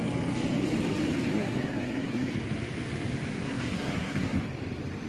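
Street traffic on a wet road: a vehicle engine running with tyre hiss from the wet surface, easing off a little near the end.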